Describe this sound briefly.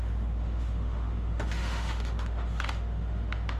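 A disposable aluminium foil baking pan being handled: scattered sharp clicks and knocks.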